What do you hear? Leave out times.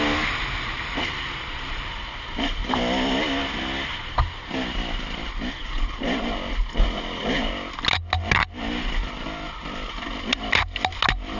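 KTM 300 two-stroke enduro motorcycle engine revving up and down as it is ridden over a rough dirt trail, heard from a helmet-mounted camera.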